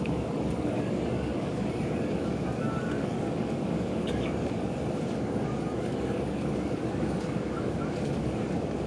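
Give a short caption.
Steady low rumble of a coach bus's engine and tyres on the highway, heard from inside the passenger cabin.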